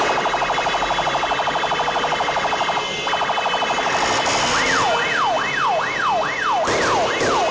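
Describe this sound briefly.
Ambulance siren cycling through its patterns: a fast pulsing tone.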